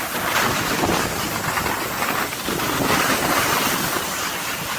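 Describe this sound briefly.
Wind buffeting the microphone while descending a ski slope, mixed with the hiss and scrape of edges on packed snow.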